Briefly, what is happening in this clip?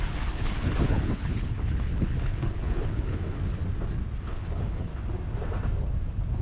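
Wind buffeting the microphone over the steady low rumble of a vehicle driving slowly.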